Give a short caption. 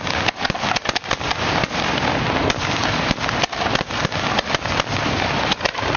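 Aerial fireworks going off in a dense, continuous barrage: shells launching and bursting in rapid, overlapping bangs.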